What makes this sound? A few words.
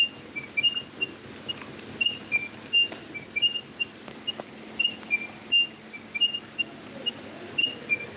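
chirping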